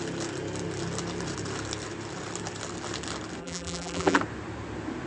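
Clear plastic packaging crinkling and rustling as small camera accessories are handled, over a steady low hum, with one brief louder sound about three-quarters of the way through.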